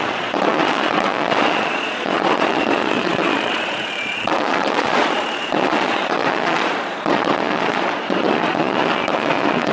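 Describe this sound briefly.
Fireworks display.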